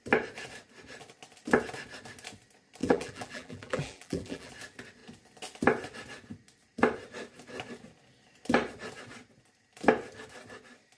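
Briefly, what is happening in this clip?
Kitchen knife chopping garlic cloves on a wooden cutting board.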